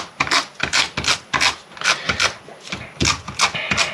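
Hand-held adhesive tape runner pressed and dragged over the back of cardstock, laying down square tape tabs: a short rasping stroke about three times a second.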